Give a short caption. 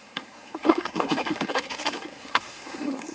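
Wild blueberries tipped out of a wooden berry-picking rake with metal tines into a plastic jug.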